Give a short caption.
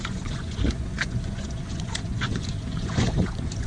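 Small wooden outrigger fishing boat (jukung) on the sea: a steady hum over a low rumble, with frequent short splashes and knocks against the hull.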